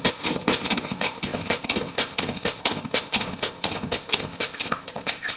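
Hydraulic shop press's powered pump running with a rapid, even clatter of about eight strokes a second as the press forces a bush through the front wishbone's bush housing.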